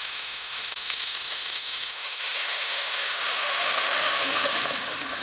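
Roast searing in butter in an Instant Pot Duo Mini's stainless inner pot on sauté: a steady sizzle of frying fat, easing slightly near the end.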